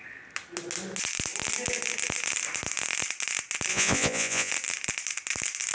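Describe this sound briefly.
A metal spatula scrapes sesame seeds around a dry steel kadhai.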